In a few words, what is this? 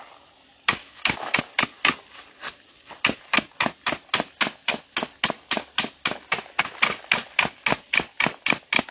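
stick tapping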